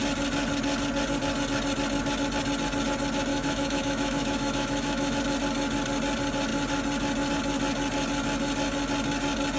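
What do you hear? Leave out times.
A 40 W CO2 laser cutter raster-engraving MDF.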